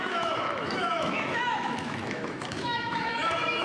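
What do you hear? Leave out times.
A basketball being dribbled on a hardwood gym floor during a youth game, amid a steady mix of spectators' and players' voices and shouts in the gym.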